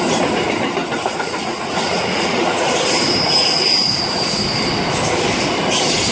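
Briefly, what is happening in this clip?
Container wagons of a long freight train rolling past close by.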